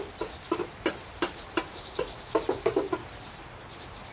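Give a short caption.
Big spoon scooping sticky seed mix out of a metal mixing bowl and loading it into a seed-log tube.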